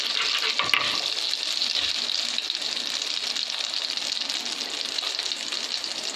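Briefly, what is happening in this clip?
Finely chopped ginger and garlic frying in melted butter in a nonstick kadai, a steady sizzle, stirred with a wooden spatula.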